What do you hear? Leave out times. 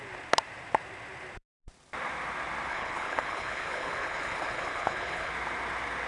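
Steady whirring hiss of a model train running on the layout's track, with a few sharp clicks.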